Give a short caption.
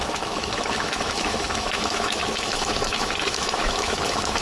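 Pomegranate juice boiling hard in a large steel pot, thick bubbles popping and spluttering.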